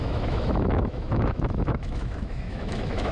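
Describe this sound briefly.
Wind buffeting the camera's microphone as a full-suspension mountain bike descends a dirt and gravel trail at speed. Under it the tyres rumble over the ground, and frequent short knocks and rattles come from the bike jolting over bumps.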